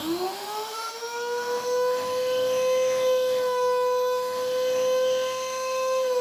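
A DIY CNC router's spindle, a router motor, spinning up with a rising whine, running at a steady high pitch while the bit is plunged down to drill a hole, then winding down with a falling pitch near the end.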